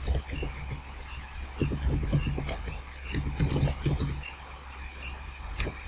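Computer keyboard being typed on: irregular runs of key clicks, with a sharper click about five and a half seconds in, over a low steady hum.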